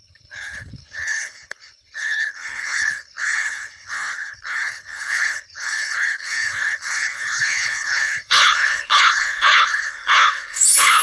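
A flock of crows cawing: a steady run of overlapping calls, about two a second, then much louder, closer caws from about eight and a half seconds in.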